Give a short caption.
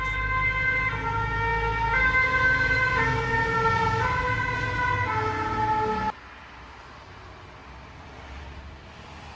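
Two-tone 'pin-pon' sirens of French fire and rescue vehicles sounding close by over a heavy engine rumble, the notes stepping back and forth and sliding lower as they pass.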